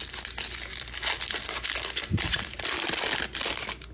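Plastic wrapper of a 2024 Topps Series 1 baseball card pack being torn open and crinkled by hand, with the loudest crackling about two and a half to four seconds in as the cards are pulled out.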